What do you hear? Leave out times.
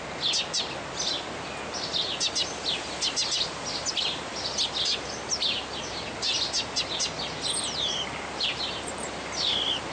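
Eurasian tree sparrow singing.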